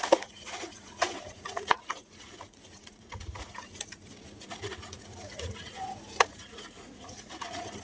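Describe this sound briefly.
Hands squeezing and crumbling damp sand-cement clumps over a plastic tub of water. The sound is irregular gritty crunching and crackling, with sharp clicks as crumbs drop into the water.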